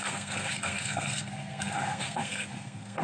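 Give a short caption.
Wire whisk beating carrot cake batter in a bowl: a steady scratchy swishing, with a few sharp clicks of the whisk hitting the bowl.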